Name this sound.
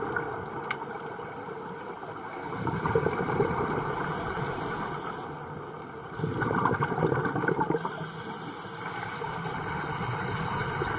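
scuba bubbles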